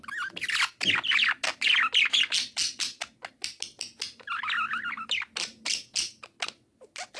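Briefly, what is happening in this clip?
Pet budgerigars warbling and chattering at a mirror: a busy, near-continuous stream of chirps, squeaks and clicks with a few brief pauses.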